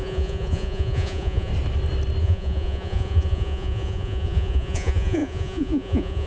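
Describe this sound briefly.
Inside a double-decker bus: the steady low rumble of its engine and running gear, with a constant hum and a few faint clicks and rattles.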